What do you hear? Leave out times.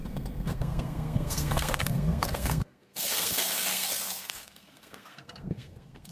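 A car's engine running and its tyre rolling onto and crushing small objects on asphalt, in short abruptly cut shots.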